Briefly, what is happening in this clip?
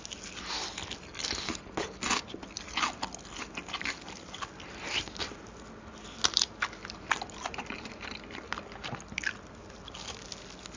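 Biting and chewing a crispy deep-fried chicken drumstick from a Korean market-style whole fried chicken: repeated irregular crunches of the crackly fried skin, with chewing between bites.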